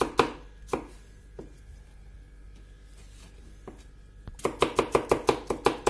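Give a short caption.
Chef's knife chopping cucumber into thin matchsticks on a wooden cutting board.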